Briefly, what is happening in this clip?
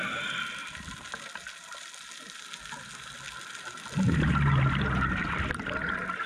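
A scuba diver breathing through a regulator underwater.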